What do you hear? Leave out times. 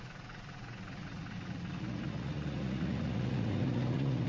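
Glider launch winch engine revving up under load.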